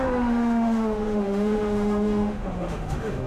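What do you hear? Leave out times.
Toyota JZX100 Chaser's straight-six revving hard through a drift, its pitch swinging up and down with the throttle, heard from inside the cabin.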